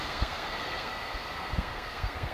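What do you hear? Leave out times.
Long container freight train behind an EF210 electric locomotive passing at about 97 km/h, its wagon wheels clattering over the track in a steady, fast rhythm.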